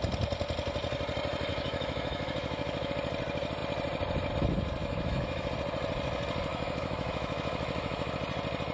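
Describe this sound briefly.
Two-wheel hand tractor's single-cylinder diesel engine running steadily.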